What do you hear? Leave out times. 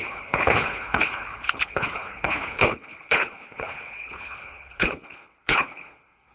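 Glock 17 9mm pistol firing a rapid string of more than a dozen shots, many in quick pairs, during a timed competition stage.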